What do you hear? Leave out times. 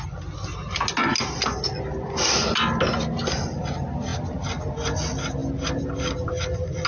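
Steel jaws and arms of a three-jaw puller clinking and knocking as they are fitted around a steering tie rod end.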